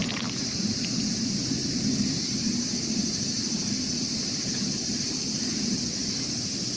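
A steady, high-pitched chorus of insects, with a low rustling underneath and a few soft knocks in the first half-second.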